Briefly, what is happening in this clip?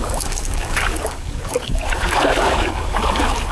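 Wind buffeting the microphone over small waves washing against a rock seawall.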